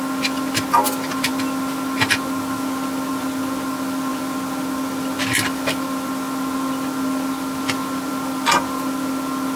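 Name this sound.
handling noise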